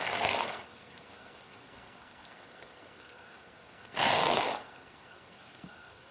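A mustang horse blowing out hard through its nostrils twice, about four seconds apart, each a short, noisy breath.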